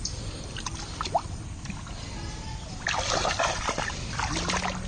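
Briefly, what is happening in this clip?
Shallow muddy water splashing and sloshing as hands grab at fish, in irregular bursts.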